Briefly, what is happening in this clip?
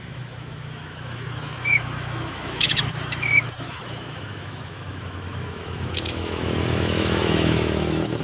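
Brown-chested jungle flycatcher (sikatan rimba dada coklat) singing.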